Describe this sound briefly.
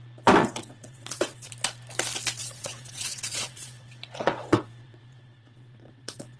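Plastic wrap being torn and crinkled off a sealed cardboard trading-card hobby box, with knocks and rubbing as the box is handled.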